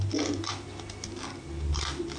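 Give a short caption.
Faces of a bandaged 3x3 Rubik's-type cube (Isaev's Fused Bi Clock) being turned by hand: a few faint, irregular plastic clicks and scrapes as the layers turn.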